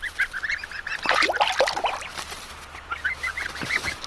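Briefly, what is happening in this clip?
Goslings and a duckling splashing about in a shallow pan of water, with many short high peeping calls from the goslings throughout.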